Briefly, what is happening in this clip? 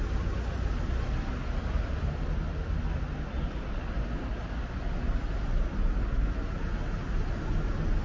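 City street traffic noise.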